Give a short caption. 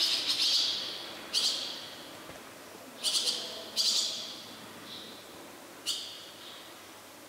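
Fledgling barn swallows calling.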